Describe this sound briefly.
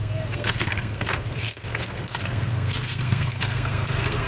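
Metal tongs and scissors clicking and clinking, many sharp clicks, as crisp fried batagor is snipped and handled in a bowl, over a steady low rumble.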